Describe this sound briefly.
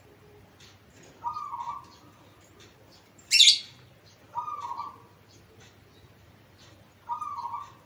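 Zebra dove (perkutut) cooing.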